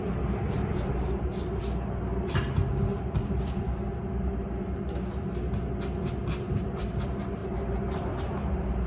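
Paintbrush strokes of acrylic paint on a stretched canvas: faint repeated brushing and scraping over a steady low hum.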